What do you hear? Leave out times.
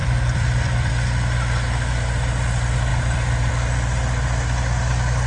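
Heavy diesel dump truck engine running steadily at low revs, a deep, even engine drone.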